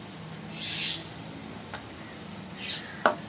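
Low background ambience with faint bird calls and one sharp click a little past two and a half seconds in.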